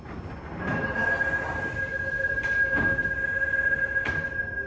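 Seoul Subway Line 1 electric train drawing to a stop, its brakes squealing in one steady high note for about four seconds, with a few clunks. The squeal cuts off as the train halts.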